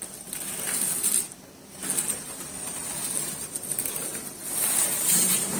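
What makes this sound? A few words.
handling noise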